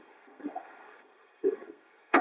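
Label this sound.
clicks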